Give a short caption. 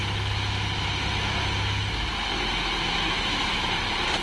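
Tractor diesel engines running steadily while one tractor is stuck in mud and water and another is hitched to pull it out.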